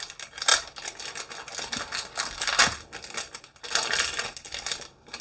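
Foil booster-pack wrapper crinkling and tearing as it is ripped open, then rustling as the stack of trading cards is pulled out, in irregular crackly bursts and sharp clicks.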